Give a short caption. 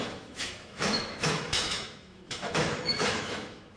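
Wooden hand loom being worked.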